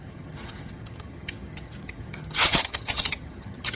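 Printed plastic wrapper being torn and peeled off a Mini Brands capsule ball, crinkling and crackling in quick bursts from about two and a half seconds in.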